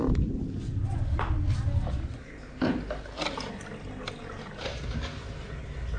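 Wind buffeting the microphone, cutting off about two seconds in. Then a sharp knock and scattered splashing and dripping of water as a small fish is lifted dripping from a bowl of water.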